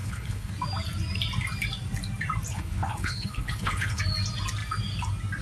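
Water dripping: many small, irregular plinks, several a second, over a steady low hum.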